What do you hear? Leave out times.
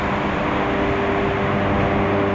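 Large electric axial fans of a tea-withering trough running, a steady hum of several tones over rushing air.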